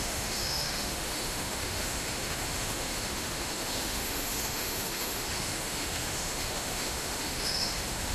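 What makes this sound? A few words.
bird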